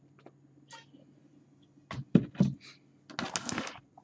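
A deck of tarot cards being shuffled by hand: a few faint ticks at first, then several sharp taps of the cards about two seconds in, and a dense flurry of card-on-card rustling near the end.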